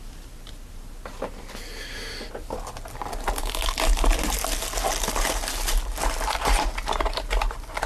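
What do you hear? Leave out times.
A box of trading-card packs being opened: wrapping and foil pack wrappers crinkling and tearing, with sharp snaps and taps.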